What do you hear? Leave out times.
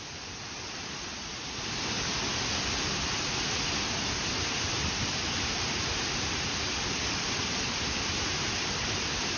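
Great Falls of the Passaic River.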